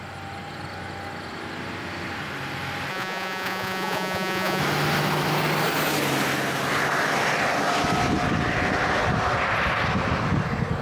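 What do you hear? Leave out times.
Turbo diesel pickup with a 5.9L Cummins straight-six and a 4-inch MBRP turbo-back exhaust with the muffler deleted, driving past on the road.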